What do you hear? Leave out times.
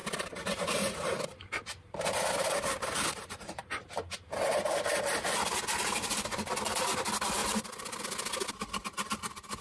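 Hand saw cutting lengthwise slots into a seasoned cherry-wood vase, a fast run of rasping strokes broken by two short pauses.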